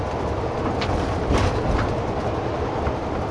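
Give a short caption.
Cabin noise of a diesel route bus on the move: a steady engine and road rumble.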